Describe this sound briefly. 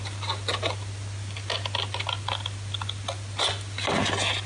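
Scissors snipping into black paper in a series of small, quiet clicks.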